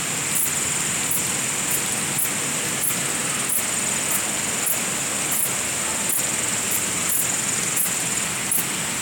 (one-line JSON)
{"title": "bush crickets at the seashore, Estonia", "date": "2010-07-22 22:36:00", "description": "bush crickets by the sea shore (for Veljo)", "latitude": "57.95", "longitude": "24.39", "altitude": "1", "timezone": "Europe/Tallinn"}